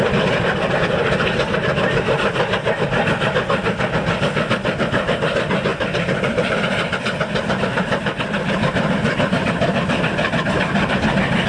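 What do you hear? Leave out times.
USATC S160 2-8-0 steam locomotives working hard in multiple, their exhausts giving a rapid, overlapping chuff.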